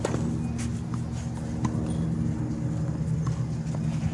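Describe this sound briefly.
Tennis rally: a series of sharp knocks from a tennis ball being struck by rackets and bouncing on the court.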